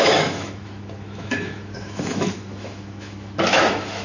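Kitchen clatter of pans and dishes being moved and set down at the sink: a louder clatter at the start and another at the end, with a few light knocks between, over a steady low hum.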